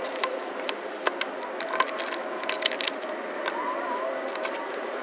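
A cardboard smartphone box being opened and its packaging handled: scattered light clicks, taps and rustles of card and plastic trays.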